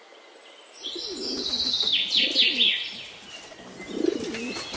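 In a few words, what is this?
pigeon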